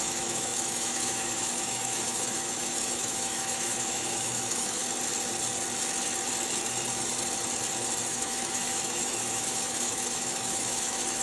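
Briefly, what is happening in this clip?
Hottop home coffee roaster in its cooling cycle: the cooling fan and stirring-arm motor run with a steady whirring hum and airy hiss while the arm sweeps the freshly roasted beans around the cooling tray.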